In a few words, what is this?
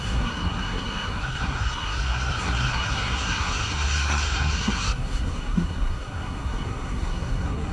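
siren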